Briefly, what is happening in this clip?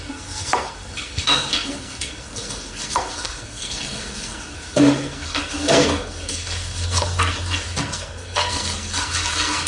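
Kitchen knife slicing lemons and knocking down on a plastic cutting board: about ten sharp knocks at uneven intervals, with softer cutting and scraping sounds between them.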